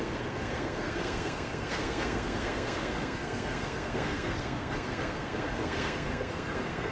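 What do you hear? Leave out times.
CN double-stack intermodal freight train rolling steadily past. A continuous rumble is broken by irregular clicks and clanks of the wheels over the rail joints, with a faint steady high tone above it.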